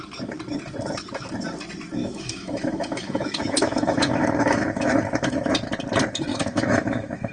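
KRUPS Aroma Control drip coffee maker brewing, with gurgling and sputtering as heated water is pushed up to the filter. Irregular pops and crackles grow louder and denser about two and a half seconds in.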